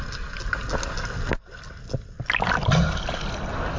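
Water splashing and sloshing on a handheld camera's microphone as it dips under and breaks back through the surface. It goes muffled for a moment while under water, and there is one sharp knock about one and a half seconds in.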